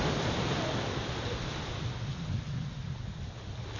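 Sea waves washing in, with wind buffeting the microphone as a low rumble; the wash is loudest in the first half and eases off about two seconds in.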